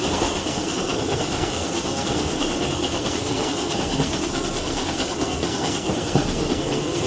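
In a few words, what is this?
steam train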